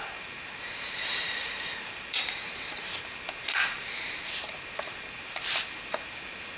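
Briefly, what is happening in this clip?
An AR-15 armorer's wrench and the airsoft rifle being handled as its barrel nut is tightened.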